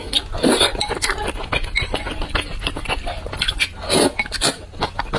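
Close-miked eating of noodle soup: wet chewing and mouth noises with many small clicks of metal chopsticks against a stone bowl, and a loud slurp of noodles about three and a half seconds in.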